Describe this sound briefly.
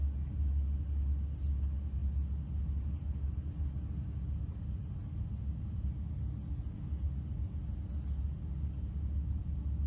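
Steady low rumble of a moving train heard from inside the carriage, with a few faint clicks.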